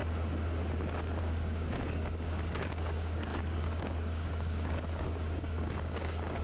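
Engine of a cargo barge under way, a loud, steady deep drone, with wind buffeting the microphone.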